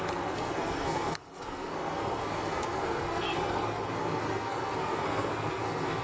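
Steady loud hiss with a low hum underneath. It cuts out abruptly about a second in and builds back up over about a second.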